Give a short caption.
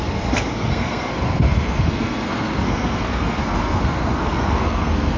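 Wind buffeting a handheld phone's microphone, a rough, uneven low rumble.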